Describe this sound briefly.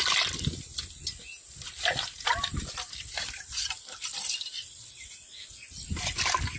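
Muddy water splashing and sloshing as a metal bowl scoops water and catfish out of a small mud pit.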